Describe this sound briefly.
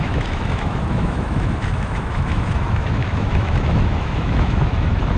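Wind rumbling over the microphone of a camera mounted on a moving recumbent trike, over the steady rolling crunch of its tyres on a sandy dirt trail.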